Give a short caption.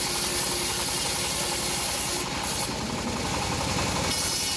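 Homemade bandsaw sawmill running, its band blade cutting lengthwise through teak boards over the steady drone of the mill's engine. The sound shifts briefly several times as one cut ends and the next board is fed in.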